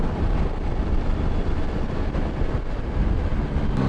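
Motorcycle on the move, heard from on board: a loud, steady rush of wind and road noise over the engine. Near the end a steady, even-pitched engine drone comes through.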